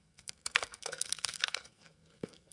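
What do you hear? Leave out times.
A snap-off utility knife cutting into a grid-scored bar of white soap: irregular crisp, crunchy strokes as small cubes and flakes break away.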